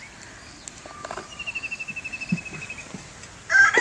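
A rooster crowing, one long call that starts about three and a half seconds in and is the loudest sound. Before it, a faint high rapid trill is heard twice, with a few light knocks.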